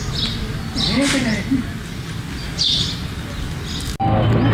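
Small birds chirping a few times, short high calls, over faint background noise, with a brief distant voice about a second in. About four seconds in the sound cuts abruptly to a much louder steady low hum and noise.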